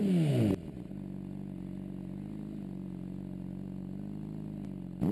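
Sport bike engine: the revs drop sharply at the start, then it runs steadily at low revs. Near the end there is a short, louder burst of revs that falls away again.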